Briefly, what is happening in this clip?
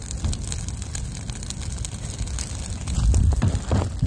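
Burning pile of dry leaves crackling, with many sharp pops scattered through the steady hiss of the fire.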